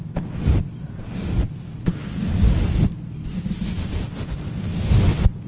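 A fluffy makeup brush sweeping over a microphone's metal mesh grille, heard close up as a series of uneven brushing strokes with a low rumble.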